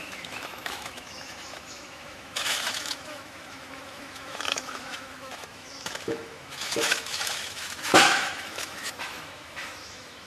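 Brief rustling and squishing as raw squid is handled and turned over a wooden chopping board, the loudest about seven and a half seconds in, with an insect buzzing past now and then.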